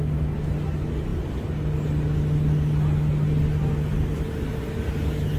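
Escalator running: a steady low mechanical hum with a constant drone.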